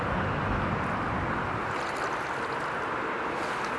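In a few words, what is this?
wind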